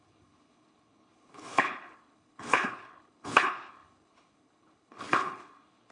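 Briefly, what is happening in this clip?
Kitchen knife chopping a white onion on a bamboo cutting board: about fifteen separate cuts, slow and unevenly spaced.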